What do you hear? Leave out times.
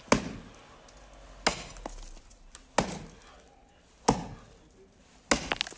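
Axe chopping through birch roots in the dirt around a stump.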